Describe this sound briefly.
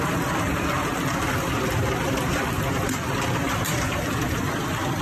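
Steady rain falling, an even hiss with no break.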